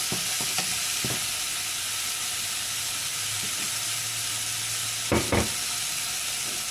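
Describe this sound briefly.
Chicken pieces sizzling in a nonstick wok while being stirred with a wooden spatula, with a steady frying hiss and frequent light scrapes and taps of the spatula.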